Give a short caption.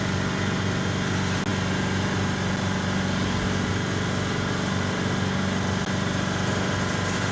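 Steady low machine hum with an even hiss behind it, unchanging throughout: the background running of equipment in a commercial kitchen.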